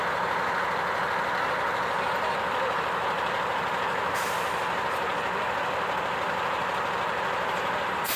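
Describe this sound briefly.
Fire truck engine running steadily with a constant hum.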